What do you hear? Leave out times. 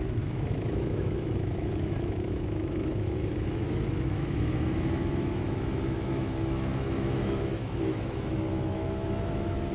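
Honda quad (ATV) engine running hard at racing pace in third gear.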